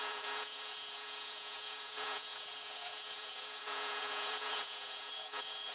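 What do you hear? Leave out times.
Wood lathe running while a gouge cuts the inside of a spinning figured crotch-wood bowl, a steady hum under the rough scraping of the cut.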